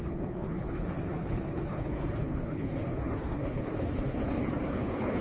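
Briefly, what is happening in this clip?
Jet engine noise from a low flypast of a large jetliner with a formation of small jets: a steady rumble that grows gradually louder.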